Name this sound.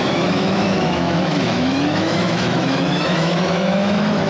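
race cars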